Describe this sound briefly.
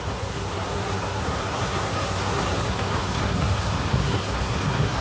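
1979 Chevrolet C70 truck engine idling steadily, growing louder as it is approached, under a hiss of wind noise on the microphone.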